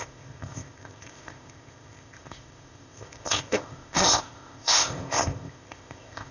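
A cat sneezing: one sneeze at the start, then a quick run of four sneezes, the loudest about four and a half seconds in. It is a sign of the upper respiratory infection that the owner suspects.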